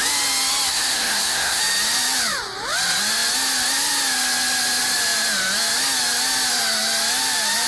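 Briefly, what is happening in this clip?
FPV quadcopter's brushless motors and propellers whining, the pitch rising and falling with the throttle.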